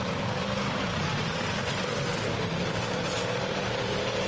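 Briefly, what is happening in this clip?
Several open-header race car engines running together in a loud, steady wash of engine noise, their pitch rising and falling as the cars speed up and slow down.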